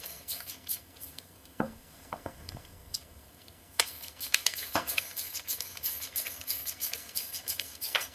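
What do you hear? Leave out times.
Lego pneumatic engine running on compressed air.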